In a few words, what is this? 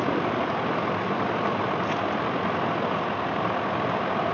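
machine hum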